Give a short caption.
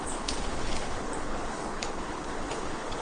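Woodland ambience in dry brush: scattered sharp snaps and rustles in leaf litter and a few short high bird chirps.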